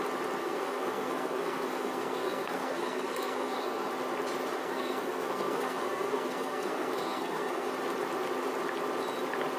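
Pork braising in a dark liquid in a wok, bubbling steadily with the heat turned down to a simmer to cook the meat tender, over a low steady hum.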